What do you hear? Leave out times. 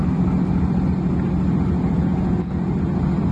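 Diesel locomotive engine running loudly at the platform, a dense rumble with a steady low hum.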